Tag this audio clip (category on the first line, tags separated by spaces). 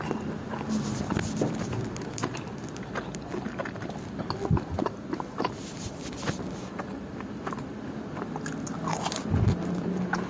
Sound effects > Human sounds and actions
chewing munching eating